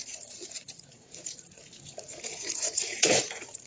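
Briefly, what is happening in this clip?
Clear plastic packaging crinkling as a packaged soap holder is handled. The crinkling comes in a few short bursts.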